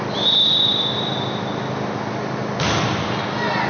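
Referee's whistle: one steady, high blast about a second and a half long, the signal for the server to serve. Near the end a sharp smack, the server's hand striking the volleyball, over crowd chatter.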